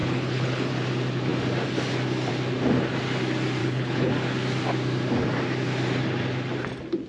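Small fishing boat's engine running steadily at cruising speed, with water rushing past the hull and wind on the microphone. The engine sound drops away near the end.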